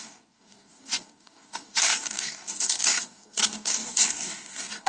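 Plastic toy shovel scraping and scooping sand and tipping it into a plastic toy dump truck's bed, in short gritty bursts about once a second with quiet gaps between.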